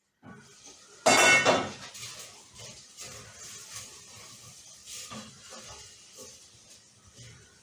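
A stainless steel pot lid clanks loudly once, about a second in, then a silicone spatula stirs chopped asparagus and onion in the pot with soft, irregular scraping and knocking.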